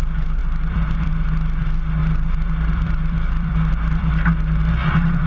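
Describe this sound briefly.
Off-road 4x4's engine running steadily as it drives through deep snow.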